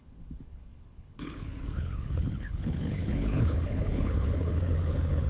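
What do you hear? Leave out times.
Motorcycle engine running steadily while the bike rides along a street, with wind and road noise on the bike-mounted microphone.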